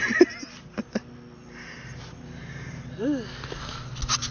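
Scraping, rustling and clicks of hands handling the camera, loudest in a burst near the end, over a low steady hum.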